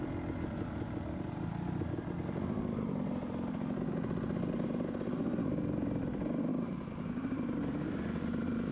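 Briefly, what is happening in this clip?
Small vehicle engine running under way, its pitch rising and falling again and again as it speeds up and eases off.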